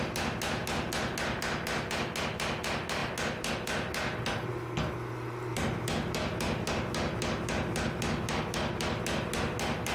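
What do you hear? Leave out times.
Mechanical power hammer running.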